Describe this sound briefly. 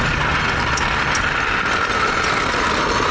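Steady mechanical noise from tire-shop work on a trailer wheel, with a few sharp clicks.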